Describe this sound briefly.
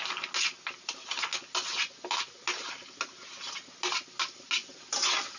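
Metal spatula scraping and clinking against an aluminium wok as diced squash is stirred and sautéed, with frying sizzle beneath.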